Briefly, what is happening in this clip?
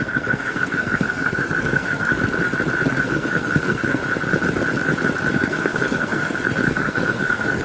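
Steady heavy rain.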